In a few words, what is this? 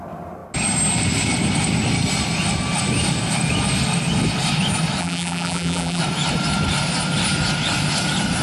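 helicopter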